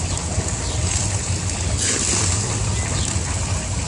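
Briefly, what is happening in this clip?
Ribeye steaks sizzling on a gas grill, a steady hiss over a low rumble.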